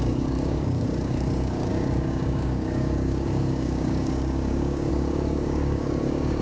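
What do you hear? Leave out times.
ATV engine running while being ridden, its pitch rising and falling several times as the throttle opens and closes.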